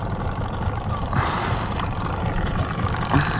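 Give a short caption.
Small boat's outboard motor running steadily at low speed as the boat idles past a jug.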